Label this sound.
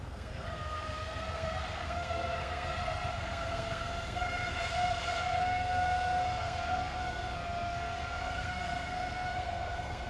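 train horn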